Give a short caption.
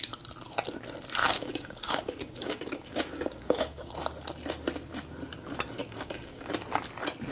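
Close-miked chewing of a fresh Vietnamese spring roll (rice paper wrapped around shrimp, pork belly, lettuce, herbs and vermicelli): irregular wet crunching and mouth clicks.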